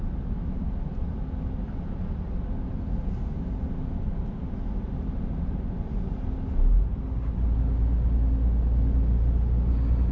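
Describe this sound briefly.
Scania S460 truck's 13-litre inline-six diesel running under way, heard inside the cab over steady road and tyre noise.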